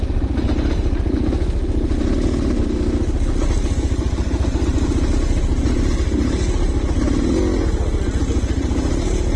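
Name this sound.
motorcycle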